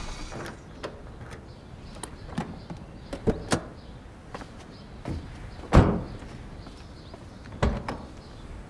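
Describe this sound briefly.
A small van's engine growing louder as it draws up.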